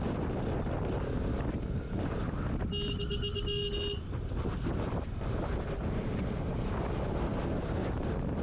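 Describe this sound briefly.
Riding sound of a Bajaj Pulsar RS200 motorcycle heard from a helmet camera: steady rush of wind over the microphone with the engine running underneath.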